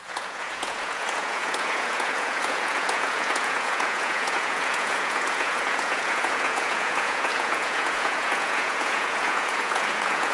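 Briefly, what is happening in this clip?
A large audience applauding.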